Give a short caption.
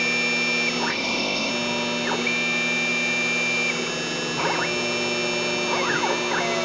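Homebuilt CNC router's stepper motors whining in pitches that repeatedly rise and fall as the axes speed up and slow down, over a steady mechanical hum.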